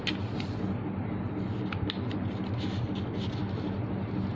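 Sheet of origami paper being handled and folded, a few brief crinkles and taps, over a steady low hum.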